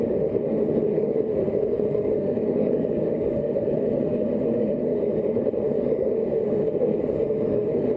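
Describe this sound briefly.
Diamond DA40 light aircraft's piston engine and propeller droning steadily in flight, heard inside the cockpit.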